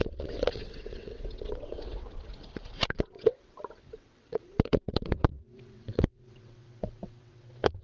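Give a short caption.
Muffled knocks, bumps and jostling picked up by an underwater camera as a queen triggerfish seizes it and shakes it about.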